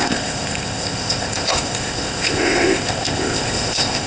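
A few light clicks and taps of small carburetor parts, the top cap and throttle slide, being handled and fitted, with the sharpest click about four seconds in.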